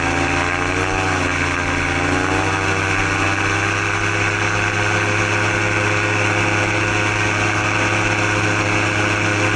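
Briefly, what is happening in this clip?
Gyrocopter's Subaru EA-81 flat-four engine driving a pusher propeller through a reduction gearbox, running at low power on the ground.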